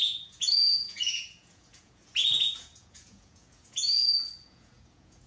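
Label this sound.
canary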